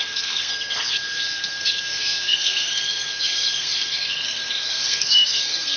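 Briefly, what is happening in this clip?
A dense chorus of many small aviary finches chirping and twittering over one another, with a faint steady high tone running underneath.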